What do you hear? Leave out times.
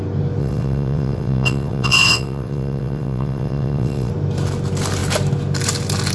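Biscuits being dipped in a ceramic bowl of milk and set down in a glass baking dish: scattered light clinks and taps against the glass dish and the bowl, with a steady low hum underneath.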